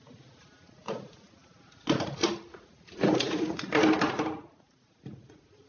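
Handling noise: a knock, then two loud bumps and a longer stretch of scuffing and rubbing that stops abruptly, with a small thump after it.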